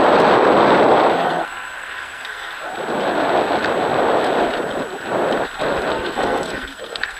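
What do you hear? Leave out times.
Wind buffeting the camera microphone while a mountain bike rolls down a dry dirt singletrack, its tyres and frame rattling over bumps.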